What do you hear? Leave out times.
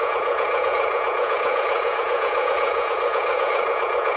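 Huina radio-controlled model wheel loader running, a steady whir of its small electric drive and gear motors.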